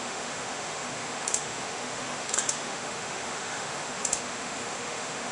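Computer mouse clicking: three quick pairs of clicks over a steady hiss of computer fans.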